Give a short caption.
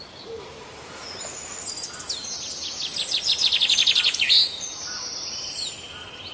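Several birds calling together.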